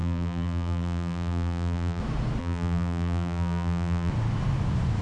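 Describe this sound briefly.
Road traffic on a wet city street: a steady engine hum from passing and idling vehicles.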